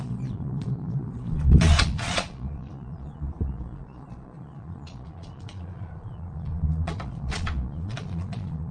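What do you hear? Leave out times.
Cordless drill undoing the engine's rocker cover bolts, running in short bursts among clicks of metal on metal. The drill's battery is going flat.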